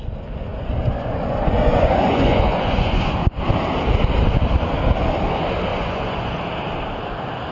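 Wind rushing over the microphone of a camera riding on a moving bicycle, a loud, even low rumble that cuts out for an instant about three seconds in.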